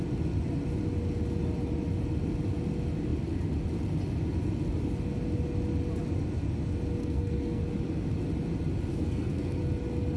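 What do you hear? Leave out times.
Jet airliner cabin noise on the descent to landing: a steady roar of engines and airflow over the fuselage with a steady mid-pitched tone running through it.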